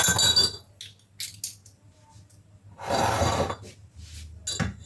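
Metal hand-press lemon squeezer clinking and ringing against a glass tumbler at the start, then a few light clicks and a short noisy burst about three seconds in, as lemon halves are pressed into the glass.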